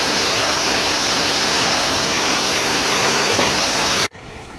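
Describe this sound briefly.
Rain falling steadily.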